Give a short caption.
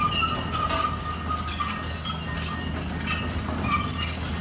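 Tracked excavator working: its diesel engine runs as a steady low hum.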